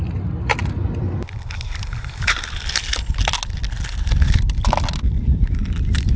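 Thick shell of a boiled ostrich egg being cracked and broken away, a series of separate sharp cracks and crunches over a steady low rumble.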